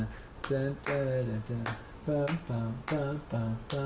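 A man snapping his fingers in a rhythm while voicing short sung syllables without words, a series of brief, level-pitched notes between the snaps.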